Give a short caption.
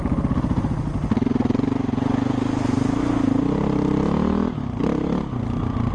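KTM 450 EXC single-cylinder four-stroke enduro engine running under way close to the microphone, its pitch rising and falling with the throttle.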